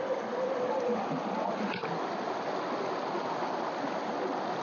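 Mountain stream rushing over stones: a steady wash of water noise, with one light click about two seconds in.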